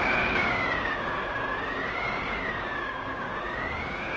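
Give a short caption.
Howling gale in a blizzard.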